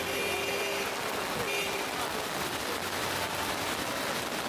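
Heavy rain pouring onto a paved road, with cars driving through the standing water and their tyres hissing on the wet street.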